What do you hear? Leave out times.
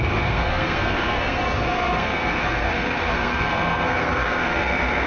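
Korail 8500-series electric locomotive giving off a steady electric hum made of several held tones as it pulls out.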